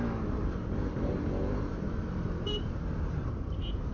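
Bajaj Pulsar NS200's single-cylinder engine running as the bike is ridden, its pitch wavering with the throttle over a steady rush of wind and road noise. Two short high chirps come near the end.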